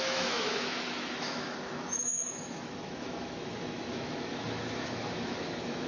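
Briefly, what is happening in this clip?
DingTec ZL3000-S high-frequency welding machine running with a steady whooshing hum.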